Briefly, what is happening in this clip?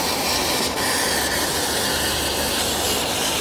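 Aerosol can of carburettor cleaner spraying in a steady hiss, washing spilled oil off an engine's oil filter mount.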